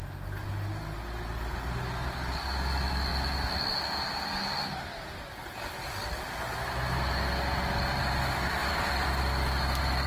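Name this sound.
tractor engine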